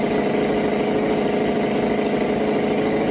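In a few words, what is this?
model engine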